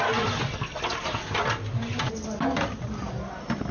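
Water splashing and sloshing as a large aluminium basin is rinsed by hand, with one sharp knock a little over halfway through.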